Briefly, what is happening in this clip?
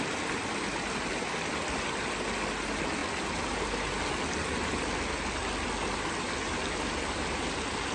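Shallow stream running over stones and spilling across a low concrete crossing.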